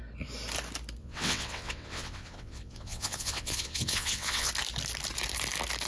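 Foil wrapper of a Pokémon card mini pack crinkling as it is handled and pulled open, with a few scattered crackles at first and dense crackling in the second half.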